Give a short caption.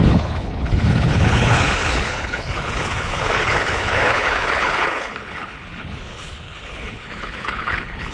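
Skiing downhill on packed snow: wind buffets the camera's microphone with a low rumble while the skis hiss and scrape through a series of turns.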